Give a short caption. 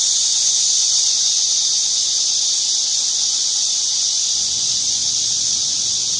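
Cicadas singing in a steady, unbroken high-pitched chorus.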